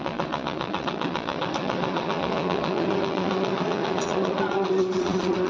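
A motor running steadily with a fast, even throb, settling into a smoother hum about halfway through.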